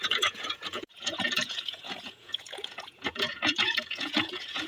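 Hand pump being worked, with irregular faint clicks and knocks from the handle and plunger. The pump draws no water because its valve has worn out.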